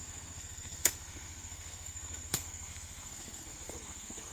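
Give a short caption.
Outdoor rural ambience.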